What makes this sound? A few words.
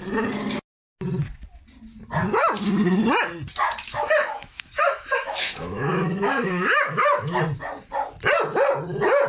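dog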